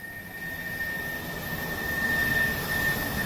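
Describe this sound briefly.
Airbus A380's Rolls-Royce Trent 900 turbofans on final approach, gear down: a steady rushing jet noise with a high whine.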